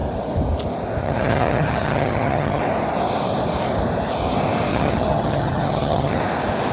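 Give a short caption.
Steady roar of a portable gas camping-stove burner, with gusts of wind buffeting the microphone as irregular low rumbles.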